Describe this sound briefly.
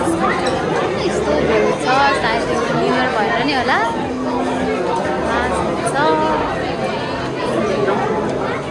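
Chatter of many people talking at once: a hubbub of overlapping voices with no single clear speaker.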